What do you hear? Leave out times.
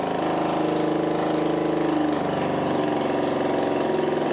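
1965 Honda CB450's 444 cc DOHC parallel-twin engine running on a little choke soon after its first start, with the right-side muffler missing.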